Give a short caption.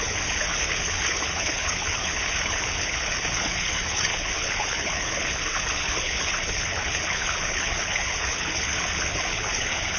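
Steady running and trickling water in a garden koi pond, with a few faint splashes as spawning koi thrash at the surface.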